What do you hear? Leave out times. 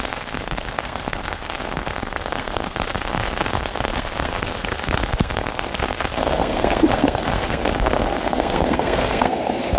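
Steady rain pattering down as a dense crackle of drops.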